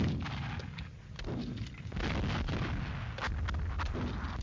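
Battle sounds on an old newsreel soundtrack: a loud blast at the start, then scattered gunshots over a continuous low rumble that grows louder about two seconds in.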